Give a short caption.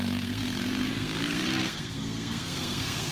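Enduro dirt bikes riding past on a gravel track, their engines repeatedly revving up and easing off.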